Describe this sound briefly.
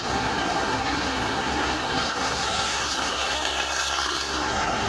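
A spindle moulder's motor running steadily.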